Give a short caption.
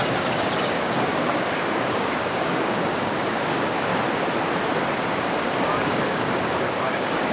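Shallow river rushing over rocky rapids: a steady, even roar of white water.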